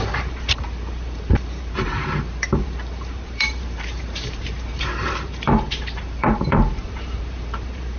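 Wooden spoon stirring and scooping fried rice in a ceramic bowl: several sharp clacks of spoon against bowl, with short bursts of scraping in between.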